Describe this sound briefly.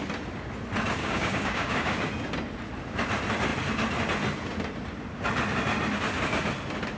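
CSX auto rack freight cars rolling past at close range.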